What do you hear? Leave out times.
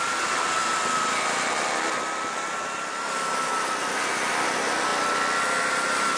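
Motorcycle engines running as they ride past.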